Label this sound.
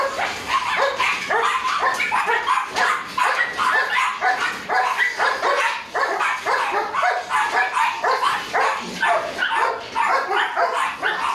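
dog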